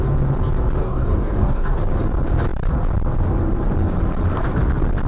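Trolleybus on the move, heard from the driver's cab: a loud, steady rumble of road and running noise, with a sharp knock about two and a half seconds in.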